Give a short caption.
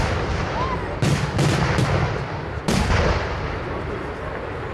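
Aerial firework shells bursting in a string of loud booms, each trailing off in an echo. The booms come at uneven gaps.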